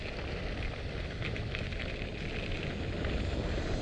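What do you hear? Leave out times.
Wind rushing over the microphone and skis scraping and carving over icy, hard-packed snow during a fast downhill run.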